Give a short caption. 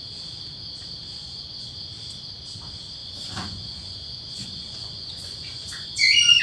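Steady high-pitched chirring of night insects, heard as two even tones that run on without pause. Scattered soft clicks and brief sharp sounds break in.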